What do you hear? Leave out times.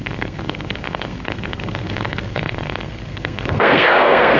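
Irregular crackling clicks.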